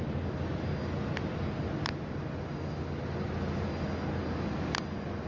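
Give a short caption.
Steady aircraft engine drone, with a handful of short sharp clicks scattered through it.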